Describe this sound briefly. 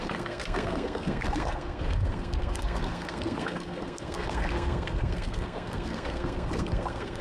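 Kayak paddle strokes in calm river water: irregular small splashes and drips, with water lapping at the hull.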